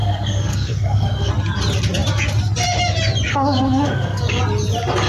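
Chickens clucking while they feed from a bowl: a scatter of short, soft calls over a steady low hum.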